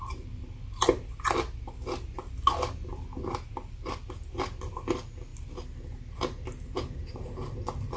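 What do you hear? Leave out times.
A person biting and chewing a broccoli stalk.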